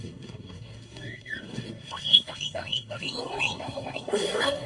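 Guinea pigs squeaking: a string of short, high-pitched squeals, each rising in pitch, about three a second for a couple of seconds.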